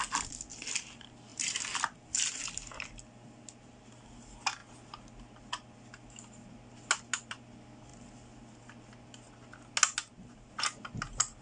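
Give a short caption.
Hands handling a plastic toy makeup compact.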